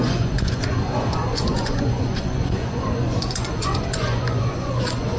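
Scattered small metallic clicks and taps as a stainless steel glass-railing clamp and its bolts are handled and tightened with a hand tool. A low steady hum runs underneath.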